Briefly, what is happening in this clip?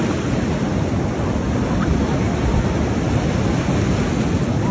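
Ocean surf breaking and foaming over shallow water at a sandy beach, a steady rushing wash.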